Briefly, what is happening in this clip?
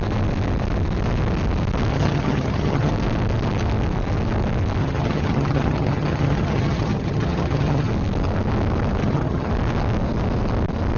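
Cheerson CX-20 quadcopter's motors and propellers humming loud and steady, heard from the camera on board the flying drone, with wind noise on the microphone.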